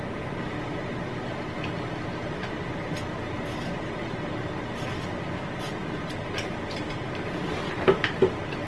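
Scissors cutting a sports bra's jersey-knit strap: faint snips over a steady room hum, with two sharper clicks near the end.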